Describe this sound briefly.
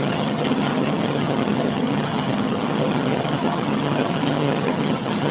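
Restaurant kitchen at work: dishes and utensils clattering and clinking, with sharp knocks, over a steady low hum.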